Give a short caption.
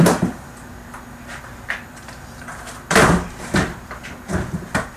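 Skateboard on carpet.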